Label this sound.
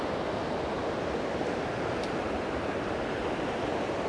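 running water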